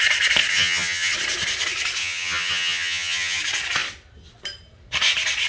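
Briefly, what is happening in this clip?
A long metal rod being sanded by hand with a red abrasive sheet.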